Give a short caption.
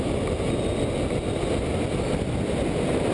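Wind rushing over the camera microphone of a hang glider in flight, a loud steady low rumble.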